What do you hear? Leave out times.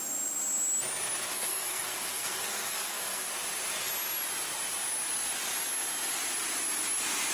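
Home-built propane-fuelled gas turbine engine running.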